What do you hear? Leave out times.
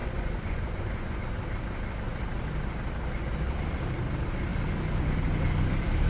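Toyota Hilux pickup's naturally aspirated 3.0 diesel engine (5L), heard from the car behind: idling steadily.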